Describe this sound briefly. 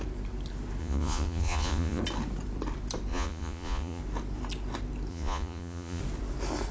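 A person eating beef noodle soup.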